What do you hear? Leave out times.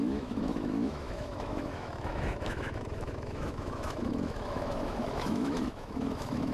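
Dirt bike engine revving up and down over and over, the throttle opened in short bursts and shut off again, as the bike picks its way at low speed up a rocky riverbed trail.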